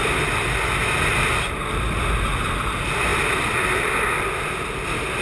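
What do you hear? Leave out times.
Airflow buffeting the camera microphone in flight under a speed wing: a steady, fluctuating wind rush, with a couple of brief sharper knocks.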